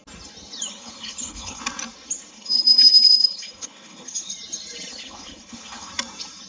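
Small forest birds calling: a scatter of high chirps and short trills, with one loud, steady, high whistle held for just under a second about two and a half seconds in.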